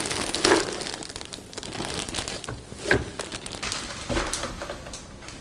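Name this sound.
plastic bag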